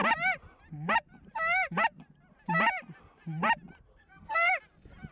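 Geese honking: about ten loud, short honks, several in quick pairs, each breaking from a low note up to a higher one.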